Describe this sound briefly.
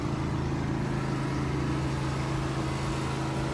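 John Deere D140 riding mower's engine running steadily just after starting.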